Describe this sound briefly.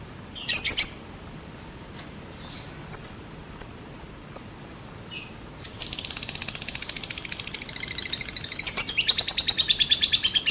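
Lovebird calling.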